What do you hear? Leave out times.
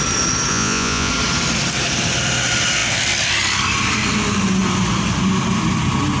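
Cars and motorbikes of a slow procession passing close by: continuous engine and tyre noise.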